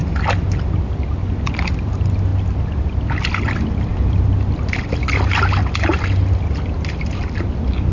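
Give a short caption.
A dog wading in a shallow stream, its paws splashing and sloshing the water in irregular bursts, with a few sharp clicks and a steady low rumble underneath.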